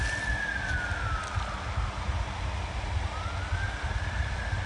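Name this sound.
siren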